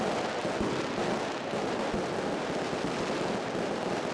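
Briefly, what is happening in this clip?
Fireworks going off in a dense, unbroken barrage of rapid bangs and crackling.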